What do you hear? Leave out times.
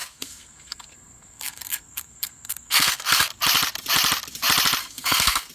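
M4-style airsoft rifle firing full-auto in rapid bursts.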